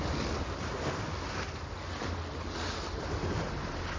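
Small waves breaking and washing over jetty rocks in repeated surges, with wind buffeting the microphone.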